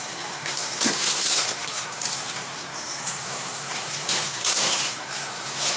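Thin plastic bags crinkling and rustling in a few short bursts as they are handled and lifted out of a cardboard box.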